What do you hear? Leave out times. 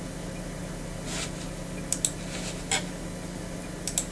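Scattered faint clicks of a computer mouse over a steady low electrical hum.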